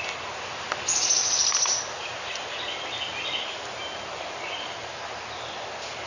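Outdoor garden ambience with small birds chirping on and off. About a second in there is a brief high, buzzy trill lasting about a second, the loudest sound.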